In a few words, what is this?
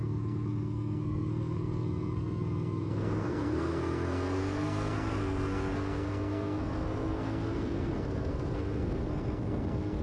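car engine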